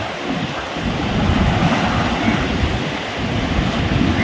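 Small waves washing and breaking against shoreline rocks, with wind buffeting the microphone in a steady low rumble.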